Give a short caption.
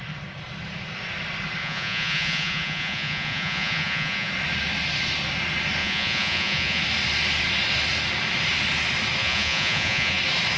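Airbus A320's twin jet engines running at low power as it taxis, a steady rumble with a high whine.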